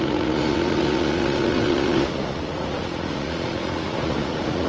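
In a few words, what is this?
motorcycle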